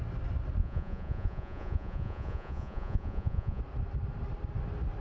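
Steady low rumble and road noise of a moving vehicle, heard from on board.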